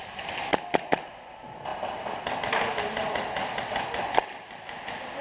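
Airsoft gunfire: a handful of sharp single shots or BB impacts, three in quick succession about half a second in and another one later.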